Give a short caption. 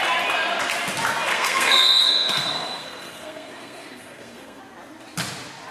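Spectators chattering in a gymnasium.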